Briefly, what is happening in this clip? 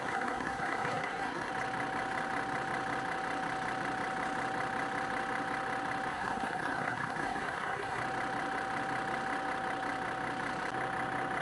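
Scania CN113CLL city bus's diesel engine idling, with a steady high whine over the even engine beat.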